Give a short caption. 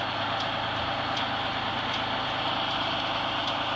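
GMC New Look transit bus's diesel engine running steadily at low revs as the bus creeps forward.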